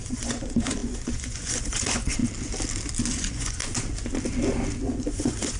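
Plastic shrink wrap crinkling and crackling as it is torn and peeled off a cardboard box, with scattered sharp crackles, the loudest about two seconds in.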